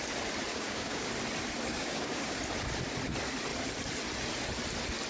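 Heavy typhoon rain pouring steadily in strong, gusting wind, with a few gusts thudding on the microphone.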